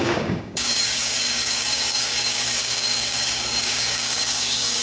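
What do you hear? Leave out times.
Cabinet table saw running and ripping a sheet of white-faced particleboard: a steady motor hum and blade whine under the hiss of the cut.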